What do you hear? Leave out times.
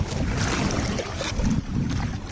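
River water splashing and sloshing as a person wades and runs through the shallows, with wind noise on the microphone.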